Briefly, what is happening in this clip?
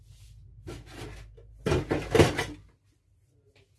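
Kitchen clatter of dishes and pans being handled, in a few loud bursts.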